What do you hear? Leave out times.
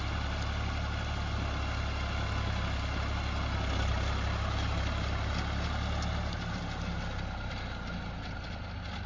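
Heavy diesel machinery engine running steadily.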